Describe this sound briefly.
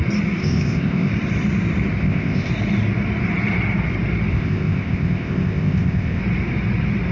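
Automatic tunnel car wash machinery running.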